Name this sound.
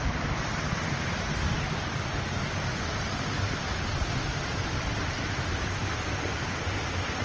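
creek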